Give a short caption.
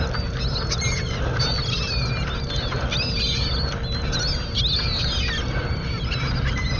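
A flock of seabirds calling: many short, high chirping calls overlapping throughout, over a steady low hum.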